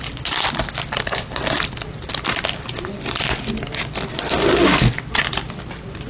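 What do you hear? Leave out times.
Metallic foil wrapper of a Pokémon card booster pack crinkling and tearing as it is pulled open by hand, with irregular sharp crackles throughout.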